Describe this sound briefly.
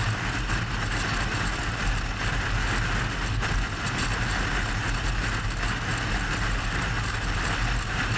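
Mercedes-Benz W126 car being driven at a steady pace: a constant low engine and road rumble with an even hiss over it and no revving.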